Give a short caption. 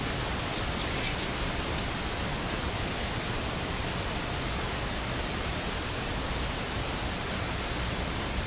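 Steady background hiss.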